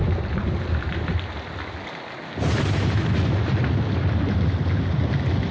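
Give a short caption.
Heavy rainstorm pouring down.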